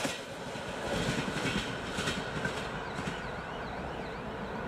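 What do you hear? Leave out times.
A TEP70 diesel passenger locomotive approaching with a deep, steady engine rumble.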